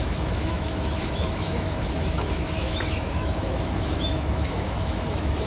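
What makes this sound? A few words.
bird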